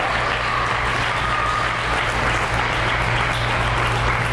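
Spectators clapping steadily at the end of a table tennis rally.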